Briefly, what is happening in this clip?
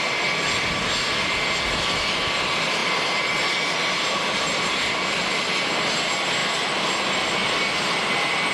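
Air Force One's jet engines running on the ramp: a steady loud rushing noise with several high whining tones.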